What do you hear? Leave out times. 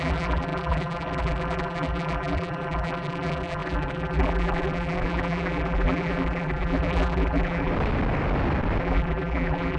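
RC seaplane's electric motor whining steadily.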